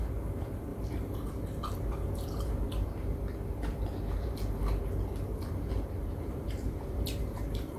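Eating a soupy salad of unripe durian: a metal spoon clicking and scraping in the bowl through the wet dressing, with scattered small clicks and wet chewing sounds, over a low steady hum.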